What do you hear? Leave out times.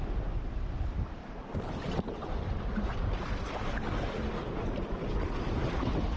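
Strong wind buffeting a chest-mounted GoPro's microphone over the wash of sea water, a steady rough rumble.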